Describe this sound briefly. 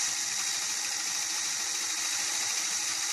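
Electric whisk running steadily while whipping egg whites into a foam.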